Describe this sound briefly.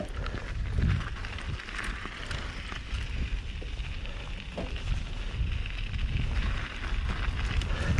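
Nicolai Geometron G1 mountain bike riding down a snowy trail: tyre noise over the ground, with the bike clicking and rattling over bumps and wind rumbling on the camera microphone.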